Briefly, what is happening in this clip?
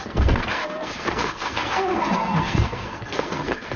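A white polystyrene foam insert scraping and rubbing as it is pushed out of a cardboard box sleeve, with irregular knocks from the handling.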